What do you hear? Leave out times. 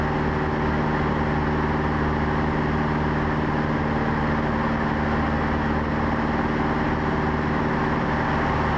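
Single-engine light aircraft's engine and propeller running steadily, heard from inside the cockpit, under a dense hiss of rushing air.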